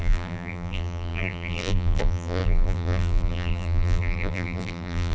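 Close-up chewing and wet lip-smacking of people eating, with short sharp crunches and clicks; a loud crunchy bite near the end, from raw cucumber.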